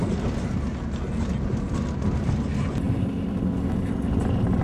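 Car running along a snow-covered road, heard from inside the cabin: a steady low rumble of engine and tyres, with a steady hum joining about three seconds in.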